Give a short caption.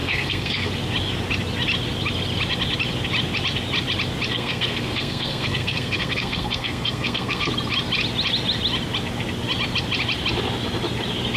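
A dense, continuous chorus of high, rapid chirping bird calls, with many calls overlapping.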